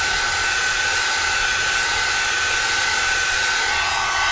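Quo ceramic hot air brush running as a hair dryer, blowing steadily over alcohol ink on Yupo paper: a constant rush of air with a thin, steady high whine.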